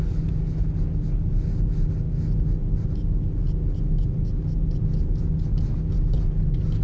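Acrylic paintbrush dabbing and stroking on a textured canvas panel: a run of short, soft scratchy brush strokes over a steady low hum.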